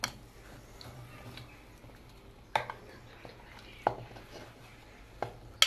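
A metal spoon knocking and clinking against a bowl and a blender cup, about five separate sharp taps spaced a second or more apart, as watermelon chunks are scooped and dropped in.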